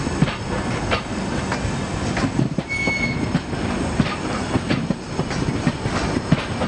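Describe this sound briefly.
Indian Railways passenger train of LHB coaches rolling past: a steady rumble of wheels on rail with a rapid clickety-clack of wheels over the rail joints.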